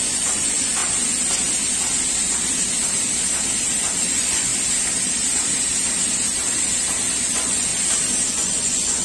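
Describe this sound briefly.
Trumpf laser cutting machine, retrofitted with a fiber laser source, cutting sheet metal on the fly: a steady hiss of the cutting process with a high, even whine over the machine's running noise.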